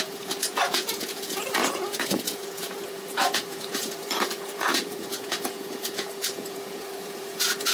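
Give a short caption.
Stiff brush scrubbing dismantled three-phase motor parts over a shallow steel tray of cleaning liquid: irregular scratchy brush strokes in short flurries, with light clicks and taps of metal against the tray. A steady faint hum runs underneath.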